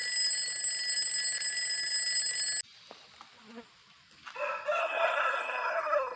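An alarm-clock bell rings steadily for about three seconds and cuts off abruptly. About two seconds later a rooster crows once, a call of roughly two seconds that drops in pitch at the end.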